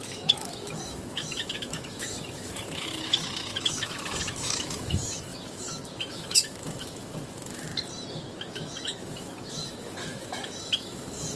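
Java sparrows giving short, high chirps and clicking calls scattered throughout, with sharp clicks here and there. Water splashes in the first half as one bathes in a shallow bowl.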